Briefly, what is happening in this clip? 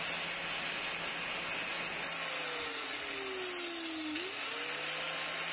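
Electric angle grinder spinning up and running steadily while a thin steel pick is ground against the edge of its abrasive disc.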